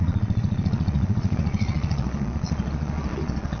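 A small engine idling nearby with a rapid, even throb that eases off a little toward the end.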